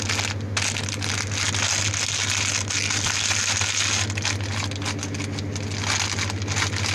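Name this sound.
plastic bag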